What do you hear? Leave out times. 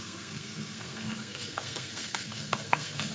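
Wooden spatula scraping and tapping a metal wok of frying garlic.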